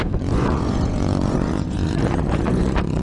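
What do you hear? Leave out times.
Small single-cylinder minibike engine running under way, mixed with wind on the microphone. Its pitch rises and falls with the throttle a few times.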